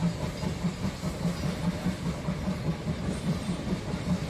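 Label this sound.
steam locomotive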